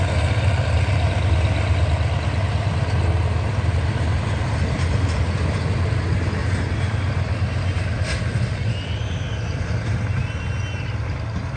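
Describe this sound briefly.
Aging General Electric GEA-class diesel-electric locomotive's engine running with a heavy low throb as it hauls a passenger train out of the station, the carriages rolling past on the rails.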